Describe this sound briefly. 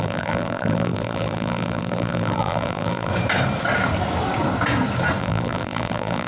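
Pots of food simmering on the stove: a faint steady bubbling hiss with a few short, sharp pops scattered through.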